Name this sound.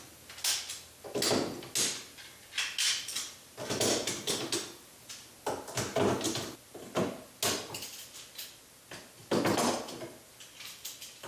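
clamps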